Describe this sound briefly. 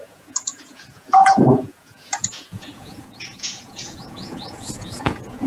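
Scattered faint computer-mouse clicks and small taps over quiet room tone, as a slideshow is opened and started on screen.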